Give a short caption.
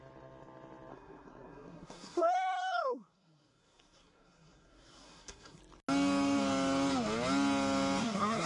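Snowmobile engines revving.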